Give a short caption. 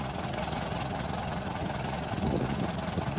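1953 David Brown 25C tractor's engine idling steadily.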